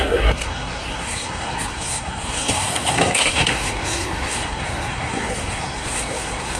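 Small electric motor of a radio-controlled scale crawler truck whirring as it crawls over the dirt course, with a single sharp knock about three seconds in.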